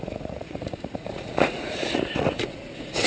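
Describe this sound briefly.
Boots crunching on snow and icy slush around an ice-fishing hole, a few separate crunches, with faint rapid ticking in between.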